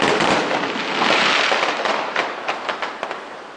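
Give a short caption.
Aerial fireworks going off in quick succession: a dense, continuous stream of sharp bangs and crackling from bursting shells, with no let-up.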